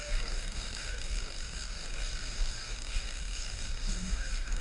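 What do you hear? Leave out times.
Steady wind and water noise on a boat at sea.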